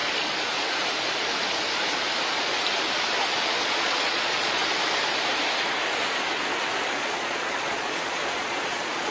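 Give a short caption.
Heavy rain falling steadily on river water, a dense, even hiss of countless drops.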